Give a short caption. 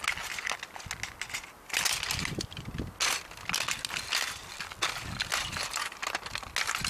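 A plastic toy tram being crushed under Dr. Martens steel-toe boots: repeated stomps, with plastic pieces snapping, cracking and crunching under the soles against asphalt.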